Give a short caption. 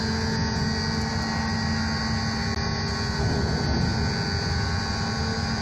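Steady, loud mechanical drone on a ferry's vehicle deck, from engines and machinery running, with several steady hums and no change in level.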